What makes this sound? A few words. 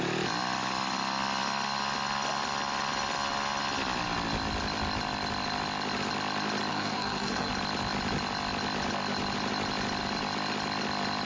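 model aircraft engine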